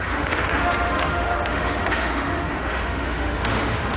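Indoor ice rink sound: skate blades scraping on the ice and scattered sharp clicks of sticks and puck over a steady low hum, with faint distant voices.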